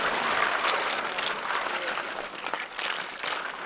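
Live snails being scrubbed by hand in a large metal basin of water: water splashing and sloshing with dense clattering of shells against each other, and scattered sharper clicks.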